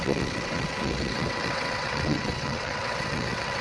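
Claas tractor's diesel engine idling steadily, with a faint steady high whine over the low rumble.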